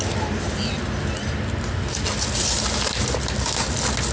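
Clear plastic bag crinkling and small plastic toy figures clicking against each other as a hand rummages in the bag, mostly in the second half, over a steady low hum.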